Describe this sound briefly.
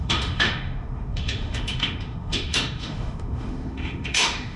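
Small metal clicks and rattles as a metal mounting bracket and nuts are handled and fitted by hand onto a grille.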